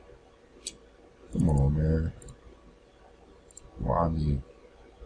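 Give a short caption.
A few faint, sharp computer mouse clicks spread through near silence, with two short low murmurs of a man's voice between them.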